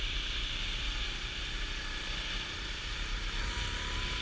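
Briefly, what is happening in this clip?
Go-kart engine heard onboard at speed, its pitch climbing as it revs up along a straight.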